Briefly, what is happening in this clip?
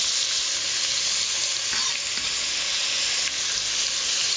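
Chopped onions sizzling in hot oil in a steel pot, a loud, steady frying hiss. It starts as they go in, a sign the oil is hot.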